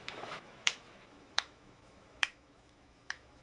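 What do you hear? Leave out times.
Toe and foot joints being cracked by hand: a long, irregular series of sharp pops and clicks, several dozen in all, over a low background hum that changes abruptly at several points.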